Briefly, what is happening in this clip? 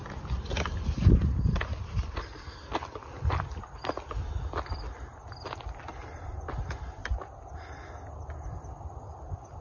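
A hiker's footsteps crunching along a rocky, gravelly trail, with the tips of trekking poles clicking on the rock in an uneven rhythm.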